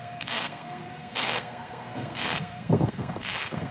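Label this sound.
welder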